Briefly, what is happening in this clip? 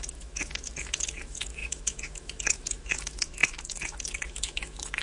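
Kitten chewing raw meat and licking its lips, a close, continuous stream of small clicks and smacks.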